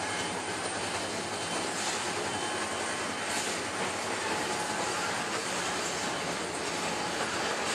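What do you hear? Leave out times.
Freight train passing.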